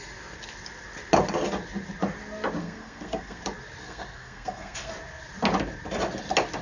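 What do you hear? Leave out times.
Scattered clicks, knocks and rattles of car door handle parts and clips being handled and fitted into a Toyota Previa's front door, in small bunches with pauses between.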